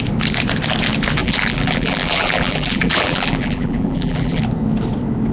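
Wrapper of a baseball card pack being torn open and crinkled by hand, with dense crackling for about the first three and a half seconds, then fainter rustling as the cards are handled.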